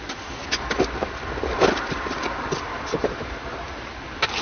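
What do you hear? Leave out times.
Handling of a plastic model kit's cardboard box and its bagged plastic runners: scattered taps and clicks.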